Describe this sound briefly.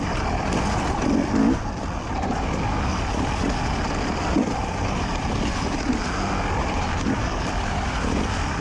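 Two-stroke enduro motorcycle engine running under constant throttle changes while ridden through woodland singletrack, heard from the bike's onboard camera.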